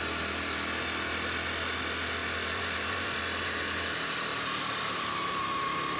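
A 110cc motorcycle engine running steadily while riding, its note shifting slightly about two-thirds of the way through.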